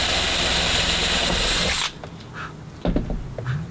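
Cordless drill running steadily at full speed as it bores a small starter hole through a fiberglass shell, stopping suddenly about two seconds in. A single knock follows about a second later.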